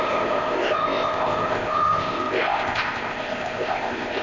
L'Aquila, Piazza Duomo - 2017-05-22 12-Piazza Duomo
L'Aquila AQ, Italy, 22 May 2017